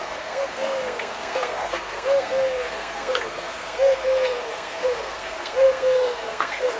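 A dove cooing, a phrase of three soft notes (short, long, short) repeated four times about every second and a half, with a few faint clicks.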